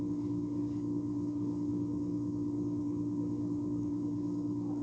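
A steady low hum on one constant pitch, with fainter lower tones beneath it, unchanging throughout.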